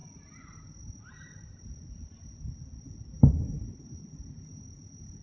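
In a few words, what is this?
fireworks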